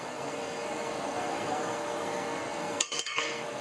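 Beef pieces frying in oil in a cooking pot: a steady sizzle with a faint hum under it. The sound breaks off briefly about three seconds in, with a couple of short clicks.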